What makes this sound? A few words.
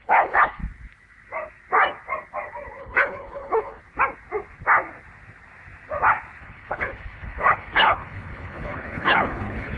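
dog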